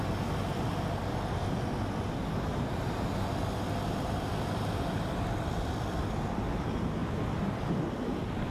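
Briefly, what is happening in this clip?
KTM Duke motorcycle engine running at highway speed, about 85 to 95 km/h, with heavy wind rush on the helmet microphone.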